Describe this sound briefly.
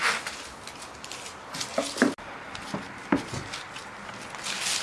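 Kitchen handling sounds while a cake is being assembled: scattered light knocks and clicks of utensils and dishes.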